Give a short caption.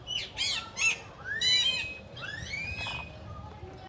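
Wild birds calling in a dense chorus: many short, sharp calls in quick runs.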